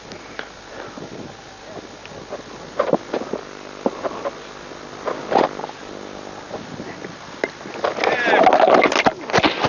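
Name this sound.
voices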